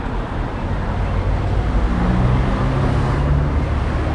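City street traffic: a steady wash of passing vehicles with a low engine drone in the middle.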